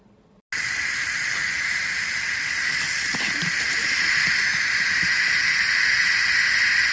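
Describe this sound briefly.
Water spray hissing steadily close to the microphone.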